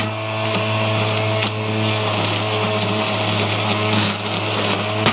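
String trimmer running steadily, its spinning line cutting through grass and weeds, with scattered sharp ticks as the line strikes stems and gravel.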